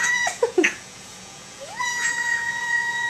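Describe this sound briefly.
A baby's high-pitched squeals: several short and held squeals at a steady pitch.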